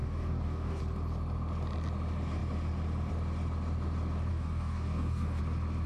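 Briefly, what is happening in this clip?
The Cummins ISC inline-six diesel of a 2002 Blue Bird CS transit bus, running at one steady engine speed, heard from inside the passenger cabin. A steady higher whine sits over the low engine drone.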